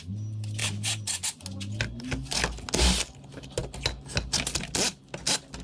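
Hand work on a brush cutter engine: irregular metal clicks and clinks of tools and parts, with a short scraping rasp about two and a half seconds in.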